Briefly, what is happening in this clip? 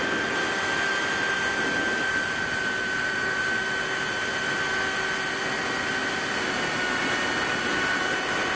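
The TBRC Reflex 38 RC model plane's motor and propeller whine, heard close on the onboard camera. The whine starts suddenly as the motor is throttled up and holds a steady high pitch.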